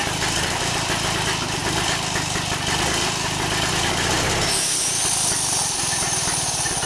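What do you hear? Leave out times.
Fichtel & Sachs 250 cc single-cylinder two-stroke engine running on a test bench, its finned fan flywheel spinning. It is running on sprayed-in brake cleaner and oil spray with the carburettor not yet overhauled.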